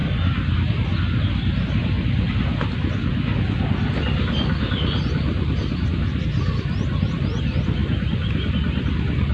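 Small birds chirping in scattered short, high calls over a steady low outdoor rumble.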